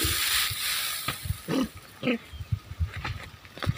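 Dry straw rustling as a harvested straw bundle is handled, fading after the first second, with low thumps throughout. About two seconds in come two short rising calls of unclear source.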